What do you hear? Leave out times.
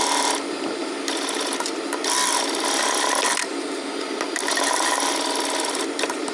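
Sewing machine stitching a seam through folded fabric, running in spurts.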